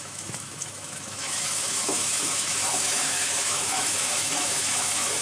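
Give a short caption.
Spice masala frying and sizzling in a non-stick pan.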